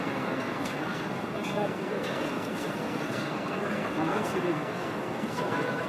The High Line is a 1-mile (1.6 km) New York City linear park built on a 1.45-mile (2.33 km)section of the former elevated New York Central Railroad spur called the West Side Line, which runs along the lower west side of Manhattan; it has been redesigned and planted as an aerial greenway. The High Line Park currently runs from Gansevoort Street, three blocks below West 14th Street, in the Meatpacking District, up to 30th Street, through the neighborhood of Chelsea to the West Side Yard, near the Javits Convention Center.
I walked the extent of the Highline at different times of day, from South to North, recording the natural, human, and mechanical sounds that characterize this unique place.
NY, USA, 7 September